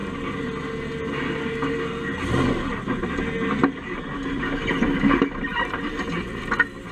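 Dodge Ramcharger driving over rough, grassy ground, heard from under the chassis: a steady engine and drivetrain hum with irregular knocks and rattles, busiest past the middle, as the underside brushes through grass.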